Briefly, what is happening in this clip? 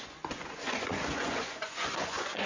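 Cardboard boxes and clear plastic blister trays being handled and opened on a table: irregular rustling, scraping and light knocks and clicks.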